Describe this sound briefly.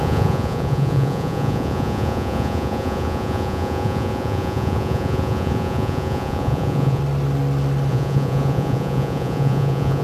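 Caprice 21 ultralight's engine and propeller droning in flight, heard from the cockpit.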